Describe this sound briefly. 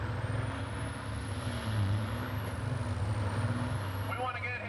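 Diesel semi truck pulling a weight-transfer sled at full throttle.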